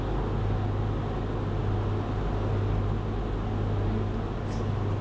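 Steady low hum with a hiss over it, the room's background noise. A faint brief scratch comes near the end.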